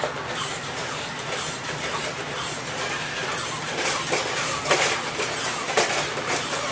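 Several WowWee Robosapien RS Media toy robots walking on a concrete floor: a steady whir and rattle of their geared motors, with sharp clacks of their plastic feet a few times.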